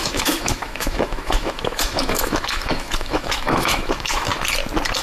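Close-miked eating of whole prawns in marinade: chewing, with irregular sharp crackles as the prawn shells are cracked and pulled apart by hand.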